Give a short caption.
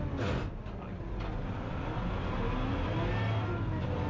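Arbos tractor engine working under load while pulling a plough, heard from inside the cab: a steady low drone with a whine that repeatedly rises and falls in pitch.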